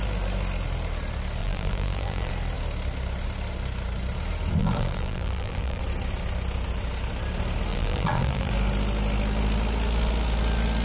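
Diesel engines of a Mahindra 575 DI tractor and a JCB backhoe loader running steadily under load as they pull and push a loaded trolley out of mud. Two short thumps come about four and a half and eight and a half seconds in, and the engine gets slightly louder after the second.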